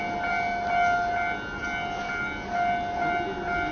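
Steady high-pitched electric whine held at one pitch with overtones, swelling and easing every second or so over a faint hiss of station background noise.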